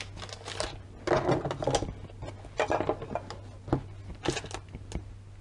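Scattered soft rustles and light taps of hands handling paper and stamping supplies on a craft desk, dying away near the end.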